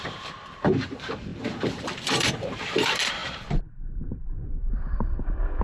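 Knocks and clatter of freediving gear (fins and mask) handled at the side of a boat. A little past halfway the sound turns muffled and low as he goes into the sea and the camera goes underwater.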